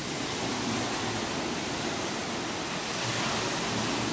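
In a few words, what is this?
ocean waves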